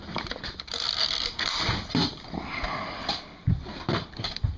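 Horizon 202 swing-lens panoramic film camera being worked by hand: a string of sharp mechanical clicks and clacks from winding and firing, with a short rasping stretch in the middle. The mechanism is working.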